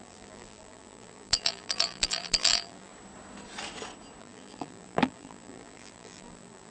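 Willcox & Gibbs hand-crank sewing machine being handled and cranked: a quick run of sharp metallic clicks and clinks lasting about a second, then a few single clicks.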